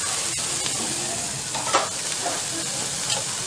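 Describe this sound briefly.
Flat noodles and onions sizzling steadily in oil on a hot flat-top griddle.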